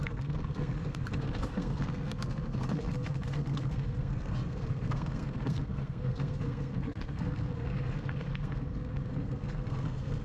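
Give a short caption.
Mountain bike rolling along a dirt singletrack: a steady rolling rush of the tyres over the ground.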